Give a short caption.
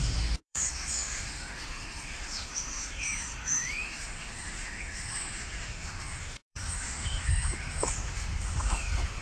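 A flock of common starlings chattering: many overlapping whistles, chirps and squeaks that slide up and down in pitch, over a low background rumble.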